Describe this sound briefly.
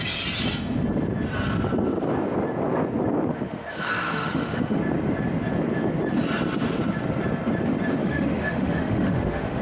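A diesel train running on the rails.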